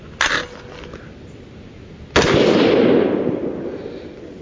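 A single shot from a muzzle-braked AR-15 in 6mm ARC firing a Hornady 105 gr boat-tail hollow point factory round, about two and a half seconds in, with its echo dying away over about two seconds. A brief sharp sound comes about half a second in.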